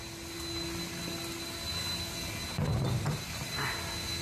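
Steady drone of a leaf blower blowing off a driveway, with one short, louder knock about two and a half seconds in.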